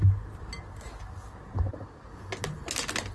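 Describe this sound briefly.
Scattered small knocks, clicks and rustles of objects being handled.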